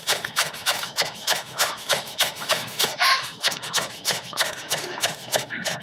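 Chef's knife slicing scallions on a wooden cutting board: a steady run of chopping taps, about four a second, with one louder stroke a little past halfway.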